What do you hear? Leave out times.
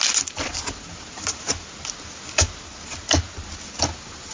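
Fingertips poking into a slab of thick slime, each poke making a sharp little click or pop.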